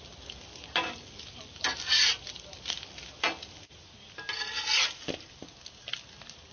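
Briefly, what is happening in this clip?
Food sizzling in hot fat on a flat-top griddle: bacon frying with scattered sharp pops and clicks.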